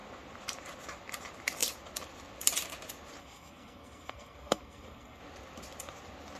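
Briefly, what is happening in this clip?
Fingers picking and scratching at the seal stickers and cardboard of a Samsung Galaxy S22 phone box: scattered sharp clicks and scratches, a few of them louder taps.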